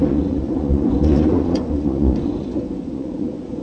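Thunder after a lightning strike: a loud low rolling rumble, with a few sharp crackles in the first two seconds, slowly fading.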